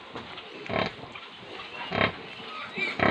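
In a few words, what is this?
pig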